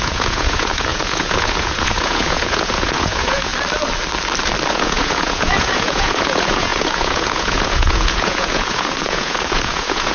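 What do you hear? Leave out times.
Rain falling steadily on a surface, with many separate drop hits ticking through the steady hiss.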